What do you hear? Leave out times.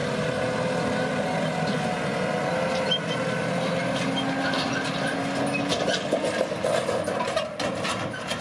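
Heavy farm machine's engine running steadily.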